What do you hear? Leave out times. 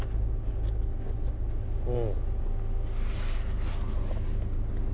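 A van's engine and road noise heard from inside the cabin as it drives along a dirt lane: a steady low rumble.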